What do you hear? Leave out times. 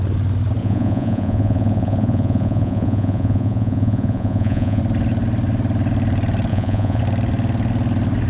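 Cruiser motorcycle engine running steadily at highway cruising speed, heard from the rider's seat over a steady rush of wind and road noise.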